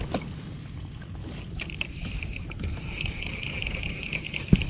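Shimano Stradic 5000 spinning reel being cranked, a fast whirring rattle starting about two seconds in, over a steady low wash of water and wind. A single knock near the end.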